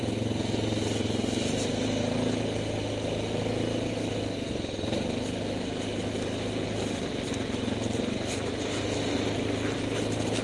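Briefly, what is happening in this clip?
Quad (ATV) engine running as it rides a rough forest trail.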